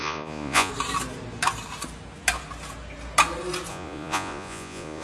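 Steel trowel scraping across a stucco-marble plaster wall in short, even strokes about once a second, over a low steady hum.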